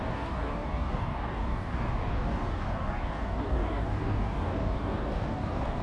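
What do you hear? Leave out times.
Steady low rumble of passing vehicles.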